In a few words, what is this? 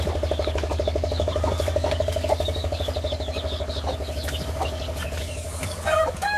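rooster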